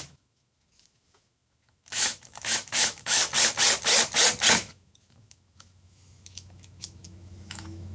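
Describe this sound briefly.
Cordless drill driving screws into wood in short trigger bursts.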